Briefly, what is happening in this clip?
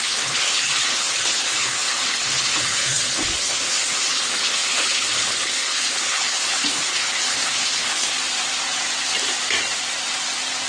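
Onions, green chillies and tomato pieces frying in oil in a metal kadai while a spatula stirs them.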